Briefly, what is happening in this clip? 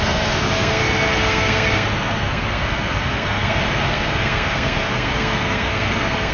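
Crane truck's engine running steadily, a continuous low rumble with no breaks.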